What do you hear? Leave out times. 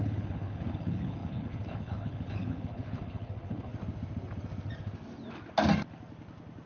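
Quad bike (ATV) engine running as it drives away towing a trailer, slowly fading.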